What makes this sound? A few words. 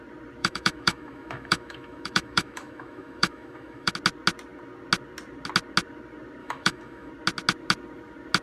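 monitor buttons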